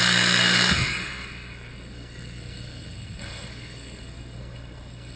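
Ice rink horn or buzzer sounding once, a loud steady blare of about a second and a half that cuts off, over the arena's constant low hum.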